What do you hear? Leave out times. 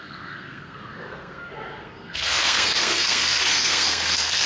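Birds chirping in the background, short repeated notes.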